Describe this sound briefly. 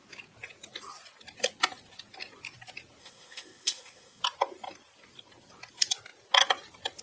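Small screwdriver turning the Noctua NH-L9i cooler's mounting screws in through the back of a motherboard: faint, irregular clicks and ticks of the driver and screws.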